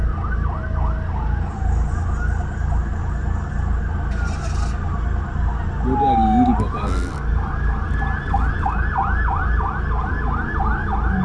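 Motorcade escort siren alternating between modes: a rapid yelp at first, then a slow wail that rises and falls once from about a second in, then back to the rapid yelp, about three sweeps a second, from about seven seconds in.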